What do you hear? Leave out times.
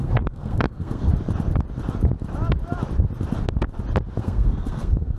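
A racehorse galloping, with a steady run of hoofbeats on turf and a dirt track, heard from the saddle.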